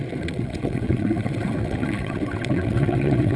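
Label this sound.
underwater noise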